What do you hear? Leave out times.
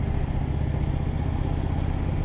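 Honda Steed 400's V-twin engine running steadily at cruise, a constant low drone under an even hiss of wind and road noise.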